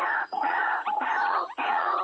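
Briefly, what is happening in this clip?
White-breasted waterhens calling.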